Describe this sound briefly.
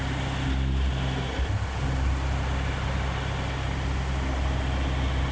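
Tormach 770 CNC mill running, its spindle turning a quarter-inch chamfer mill along the top edges of a metal block: a steady machine hum and hiss.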